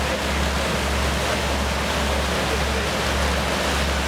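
Boat wake churning and rushing behind a moving passenger boat, a steady loud roar of white water, with a low steady drone from the boat's engine underneath.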